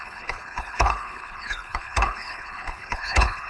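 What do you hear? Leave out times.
Soundtrack ticks.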